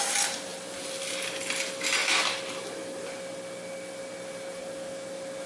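A pizza slides from a frying pan onto a plate, then a wooden spatula scrapes across the plate as it lifts a slice: two short scrapes, the second about one and a half seconds in. A faint steady hum runs underneath.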